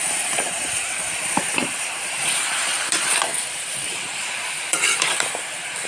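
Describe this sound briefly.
Eggplant and potato pieces sizzling in hot oil in an iron kadhai.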